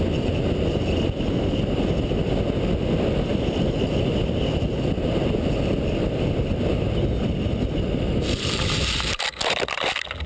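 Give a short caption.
Lada 2105 rally car at speed, its engine and road noise a loud steady drone.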